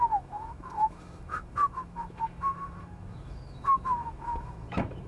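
A man whistling a short tune of quick, mostly falling notes. Near the end comes one sharp click, the Cupra Formentor's tailgate latch releasing after a foot swipe under the rear bumper.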